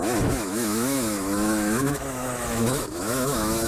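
Yamaha YZ250's single-cylinder two-stroke engine revving up and down under riding, its pitch climbing, holding and dropping several times.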